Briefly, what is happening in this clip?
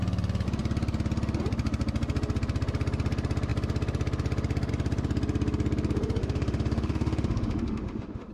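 Riding lawn mower's Briggs & Stratton engine running loud and steady with a rapid, even firing beat while the mower blade is being engaged.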